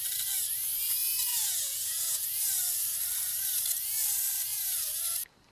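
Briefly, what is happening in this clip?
Handheld rotary tool with a steel wire brush bit scrubbing rust off a small round metal lamp part.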